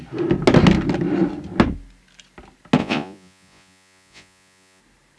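Knocks and scraping as a CB radio's metal case is picked up and turned around on a workbench, with cables dragging. A long scrape in the first two seconds, then a single knock about three seconds in.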